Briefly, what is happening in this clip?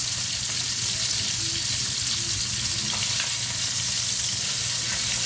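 Chicken thighs and hot sausages frying in oil in a stainless steel skillet, a steady sizzling hiss.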